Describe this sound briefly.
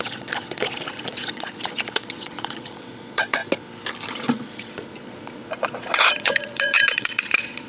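Metal camp kettle being handled: its lid and wire bail handle clink and knock against the pot.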